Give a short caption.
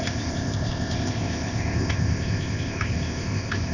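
Steady low rumble and high hiss of a night-time outdoor background.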